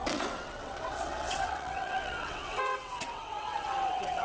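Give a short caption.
A crowd of marchers chanting slogans in unison, with rhythmic pauses between phrases.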